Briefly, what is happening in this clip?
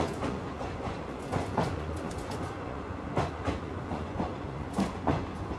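Wheels of a 50-series passenger coach, heard from inside the coach, clicking over rail joints in close pairs over a steady low running rumble. The clicks thin out and the sound grows quieter as the train slows alongside a station platform.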